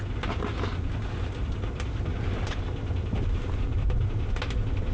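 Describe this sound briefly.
Wood-fired maple sap evaporator running during a boil, a steady low rumble from the firebox and pans, with scattered sharp clicks and knocks of metal and wood as it is tended.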